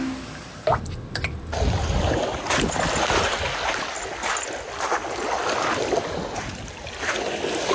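Sea water lapping and splashing at the edge of a shallow beach, with irregular short splashes about once a second.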